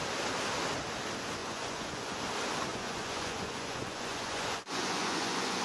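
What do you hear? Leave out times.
Mountain stream cascading over rocks in small waterfalls: a steady, loud rush of water.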